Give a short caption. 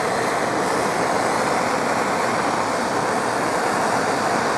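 Propane hand torch burning with a steady hiss while it heats an aluminum boat hull to melt an aluminum brazing rod into a pinhole leak.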